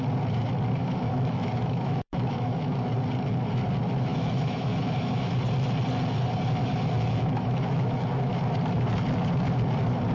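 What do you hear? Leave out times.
Loud, steady traffic and riding noise heard from a bicycle-mounted camera, with engines and tyre hum.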